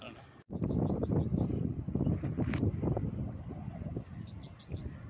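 Outdoor seaside ambience: after a brief quiet, irregular low rumbling wind noise on the microphone from about half a second in, with birds chirping in quick short series, once early and again near the end.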